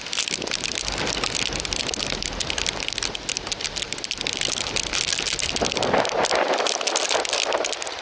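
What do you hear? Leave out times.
Heavy burst of graupel and wet snow pelting down: a dense, steady patter of tiny ticks.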